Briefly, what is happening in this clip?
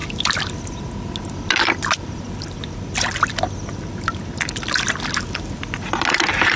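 Hands splashing and sloshing in shallow seawater, with water trickling, in irregular bursts and a few sharp knocks.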